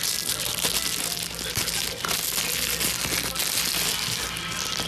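Bubble wrap crinkling and rustling as it is handled and pulled off a boxed radio, with one sharp snap about two seconds in.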